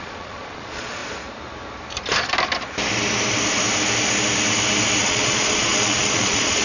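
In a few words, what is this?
hot air station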